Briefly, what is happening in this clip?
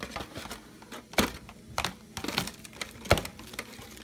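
Half a dozen or so sharp, irregularly spaced clicks and knocks around a kitchen trash can lined with a plastic bag.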